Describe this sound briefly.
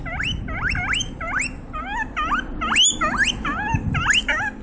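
Guinea pig wheeking.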